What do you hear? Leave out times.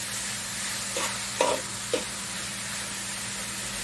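Chopped vegetables sizzling in olive oil in a skillet while being stirred with a metal utensil, with a steady frying hiss.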